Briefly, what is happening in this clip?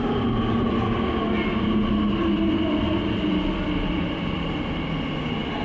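Elizabeth line Class 345 train running through the station tunnel behind the platform screen doors.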